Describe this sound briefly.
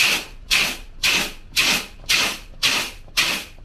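Crushed roasted cocoa beans being winnowed in an aluminium basin.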